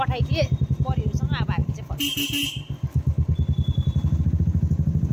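Motorcycle engine running under way, a steady fast low throb. A short horn honk comes about two seconds in.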